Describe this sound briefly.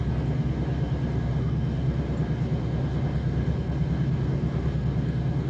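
Steady low drone of a DR1A diesel multiple unit's diesel engine running at speed, with the rumble of the wheels on the rails, heard from inside the carriage.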